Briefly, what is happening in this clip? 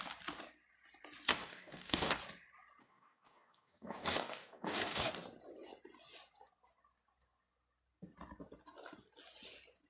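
Gift-wrapping paper being torn and crumpled by hand in irregular bursts of rustling.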